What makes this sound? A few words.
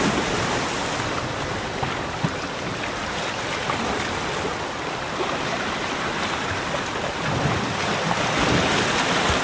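water waves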